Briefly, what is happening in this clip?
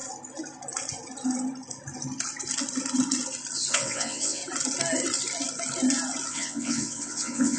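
Thick tomato sauce with sardines simmering in a stainless steel pot, bubbling with irregular soft pops over a steady hiss.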